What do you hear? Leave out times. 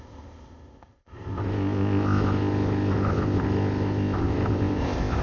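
A few light knocks and handling noise first.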